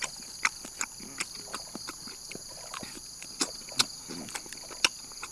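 Close-up eating sounds as grilled duck is torn from the bone by hand and chewed: irregular wet clicks and smacks of the mouth, a few a second. Under them runs a steady high-pitched drone.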